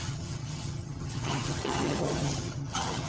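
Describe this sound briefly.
Cardboard packaging being handled.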